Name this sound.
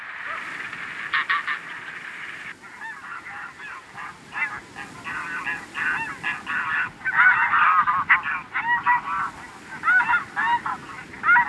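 geese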